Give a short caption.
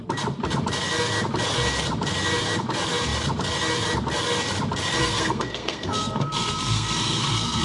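A Panasonic KX-P2123 24-pin dot matrix printer runs its built-in self-test with the top cover off. The print head's rasping buzz sweeps line after line, broken by brief pauses between lines as the paper advances.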